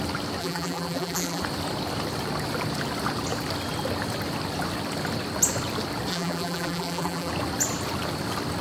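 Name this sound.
room tone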